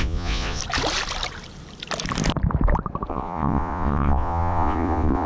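Water splashing and sloshing at the surface around an arm and a released fish; about two seconds in it turns muffled and gurgling as the camera goes under the water.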